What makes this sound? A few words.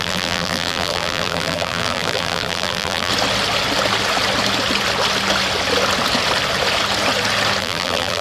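stream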